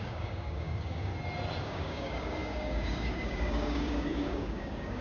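Airbus A320-family airliner's twin jet engines on landing approach, passing close by. A steady rumble swells toward its loudest about four seconds in, with a faint high whine sliding slowly down in pitch.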